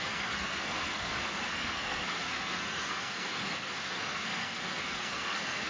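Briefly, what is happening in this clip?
Mountain stream water rushing, a steady loud hiss without any tone, which starts and stops at abrupt cuts.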